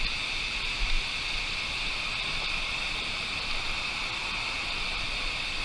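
Shallow, stony stream running steadily, with a few low bumps on the microphone. The sound cuts off suddenly near the end.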